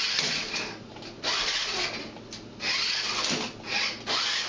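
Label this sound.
RC car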